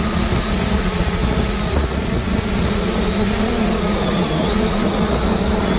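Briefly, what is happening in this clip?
Multirotor drone's motors and propellers whining steadily, the pitch drifting a little as it flies.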